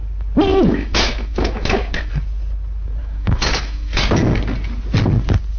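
Wooden furniture and stage props being knocked about and toppled: a string of separate thumps and clattering knocks, with a short pitched cry about half a second in, over a steady low hum.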